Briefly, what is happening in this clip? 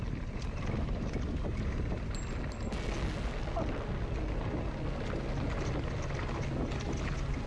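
Wind buffeting the camera microphone over the rumble and rattle of a Forbidden Druid mountain bike running fast down a rough dirt-and-grass downhill track.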